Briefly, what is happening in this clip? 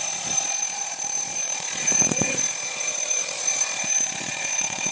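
1937 twin-bell alarm clock ringing its double-bell alarm, loud and continuous.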